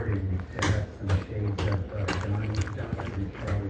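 A person chewing a mouthful of French dip sandwich, with short wet smacks about twice a second over a low steady hum.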